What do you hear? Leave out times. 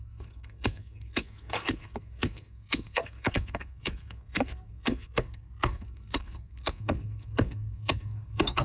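Axe blows chopping into a green-wood spoon blank held on a chopping stump.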